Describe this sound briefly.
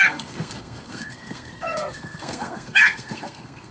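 Chihuahuas giving short, high-pitched barks and yips here and there, about a dozen in all, some coming in quick pairs and threes.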